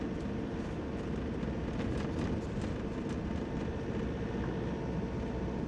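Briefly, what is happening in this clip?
Nissan Navara pickup driving on snow-covered roads, heard from inside the cab: steady engine and road noise, with the engine note shifting a few times as the speed changes.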